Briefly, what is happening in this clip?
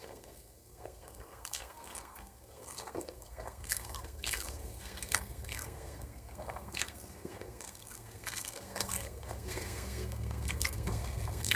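Close-miked eating: a person chewing and biting through mouthfuls of rice, dal and fried vegetables, with many short wet clicks and smacks over a low rumble.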